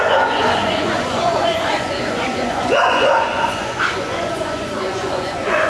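A dog barking and yipping: a few short, high-pitched calls, the clearest just after the start and about two and a half seconds in, with people's voices underneath.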